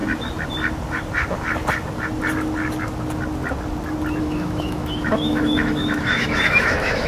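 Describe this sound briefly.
Domestic geese and ducks calling.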